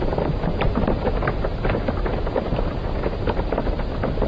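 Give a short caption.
Raindrops falling on a black plastic tarp and into the shallow puddle on it.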